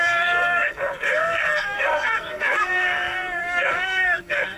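A chorus of sled dogs howling and yipping. A long held howl with a slight slide in pitch runs through the middle, with shorter yelping cries rising and falling around it.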